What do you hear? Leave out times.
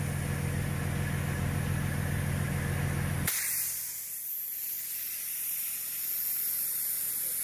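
Diesel truck engine idling.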